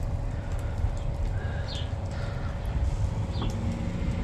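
Wood fire under a spit-roasting whole lamb crackling with scattered sharp pops over a steady low rumble, with a few short high chirps.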